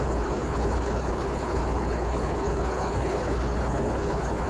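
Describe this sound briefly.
Airbus A320 cabin noise in flight: a steady rumble of engines and rushing air.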